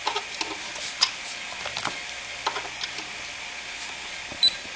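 Small clicks and scrapes of multimeter test probes being handled and pushed into an inverter's AC outlet, a handful of light ticks spread unevenly, with one short beep near the end. A faint steady high whine runs underneath.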